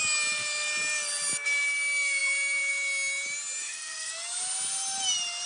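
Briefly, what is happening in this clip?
Handheld electric router running with a high whine while its bit cuts a groove along a wooden board, the pitch wavering a little as it cuts.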